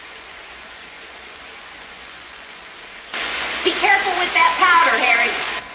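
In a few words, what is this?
pouring powder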